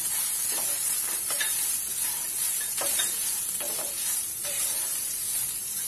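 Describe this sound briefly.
Raw polau rice frying in oil with ground spices and ginger-garlic paste.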